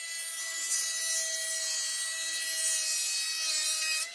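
Combination woodworking machine's planer cutterhead planing a pine board: a loud high hiss of cutting over the steady whine of the spinning cutterhead. The cutting stops suddenly about four seconds in, leaving the machine running free.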